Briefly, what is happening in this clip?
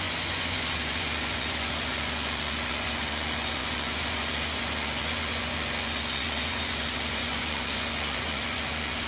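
Band sawmill running with its blade cutting lengthwise through a large log: a steady low motor hum under an even hiss of the blade in the wood.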